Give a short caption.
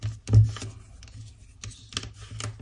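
Fingers pressing and rubbing a glued paper fir-tree cutout down onto a sheet of paper.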